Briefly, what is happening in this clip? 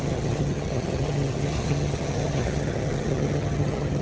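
Rough ocean surf breaking and washing up the beach in a steady rush, with wind buffeting the microphone.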